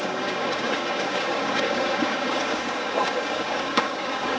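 Water splashing and churning in a pool as players swim and fight for position, with a couple of sharp slaps and faint voices in the background.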